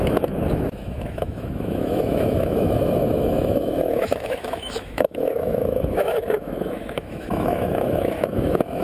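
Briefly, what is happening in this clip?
Skateboard wheels rolling over concrete, a steady rumble that swells and eases as the board speeds up and slows. About five sharp clacks of the board break it.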